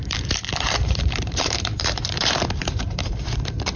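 Foil wrapper of an Upper Deck trading card pack being torn open and crinkled: a run of crackling rips, loudest around the middle, dying away near the end.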